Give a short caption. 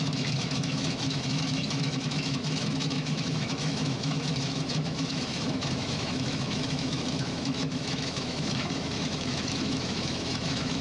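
Ford 8N tractor's four-cylinder engine running steadily under load on its newly replaced carburetor, with the steel box blade behind it scraping and grinding through gravel.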